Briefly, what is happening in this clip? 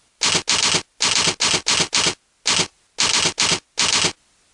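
Typing: sharp clacking keystrokes with a typewriter-like sound, in quick runs of several keys with short pauses between words, and dead silence in the gaps.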